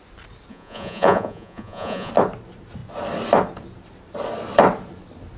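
A kitchen knife cutting through food on a cutting board: four slow strokes about a second apart, each a short rasp of the blade ending in a sharp knock on the board.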